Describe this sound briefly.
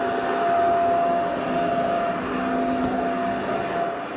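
Vacuum cleaner running steadily: a continuous rush of air over a constant motor hum, with a few short bumps now and then.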